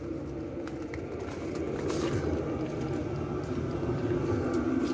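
Chinese diesel air heater running with a steady low hum, which grows louder in the second half as the heater ramps up its output against the cold air let in.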